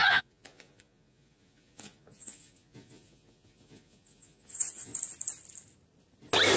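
A small bell on a cat's collar jingling faintly a few times, with soft taps in between. A sudden loud noise cuts in near the end.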